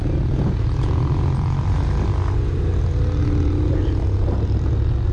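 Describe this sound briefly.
Motorcycle riding, with heavy wind rumble on the microphone over the running engine.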